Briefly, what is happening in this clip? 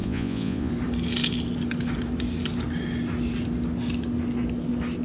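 Fillet knife cutting through a fish's flesh and scraping along its spine and the cutting board: soft wet cuts and light scrapes.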